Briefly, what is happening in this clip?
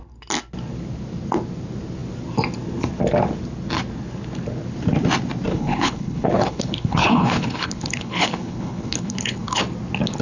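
Close-miked gulping and slurping of milky beef-bone noodle broth drunk straight from a ceramic bowl, taken in a few separate draughts.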